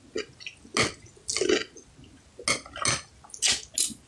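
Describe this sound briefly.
A person chewing mouthfuls of longganisa sausage and rice, in many short, irregular chews.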